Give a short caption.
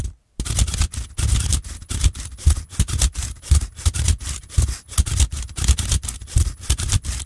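LEGO Technic Rubik's Cube solving robot at work, its motors and gears turning the platform and flipping the speed cube.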